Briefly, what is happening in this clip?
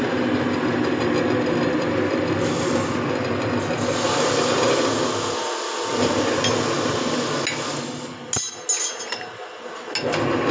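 Motor-driven scroll bending machine running, its rotating table grinding the square steel bar round the die as it curls it into a scroll.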